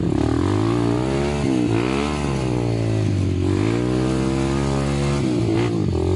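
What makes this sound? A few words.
dirt bike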